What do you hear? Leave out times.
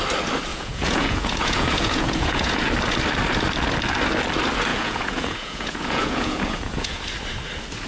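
Mountain bike riding over rough trail: tyres rolling over dirt and rocks, with the chain and frame rattling and frequent sharp knocks as the suspension takes hits.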